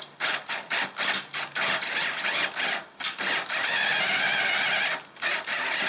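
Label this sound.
power drill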